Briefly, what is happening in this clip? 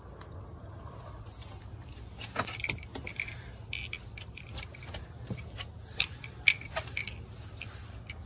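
Scattered short splashes of jacks busting bait on the water surface, over a steady low rumble.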